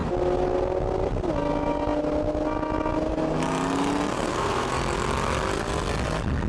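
Supercharged V8 muscle-car engines at wide-open throttle. The engine note climbs steadily, drops sharply at an upshift about one and a half seconds in, then climbs again.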